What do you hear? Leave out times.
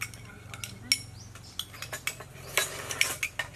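Metal ladle clinking and scraping against small ceramic bowls as egg mixture is spooned into them, with irregular taps throughout.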